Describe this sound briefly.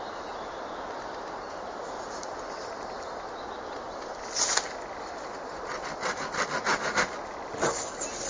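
Wooden boards being worked by hand.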